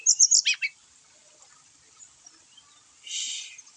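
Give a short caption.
Brown-chested jungle flycatcher singing.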